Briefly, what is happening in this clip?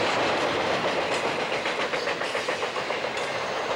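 Cars of a long intermodal freight train rolling past: a steady rumble and clatter of steel wheels over the rail joints.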